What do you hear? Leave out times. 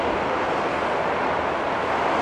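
Jet airliner's engines passing close by.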